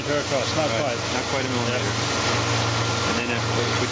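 Seawater rushing through a fine-mesh tuna-egg collecting net, a steady hiss, over a constant low machine hum. Faint voices are heard in the first second.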